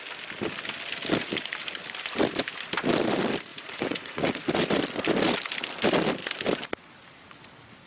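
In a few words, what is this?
hail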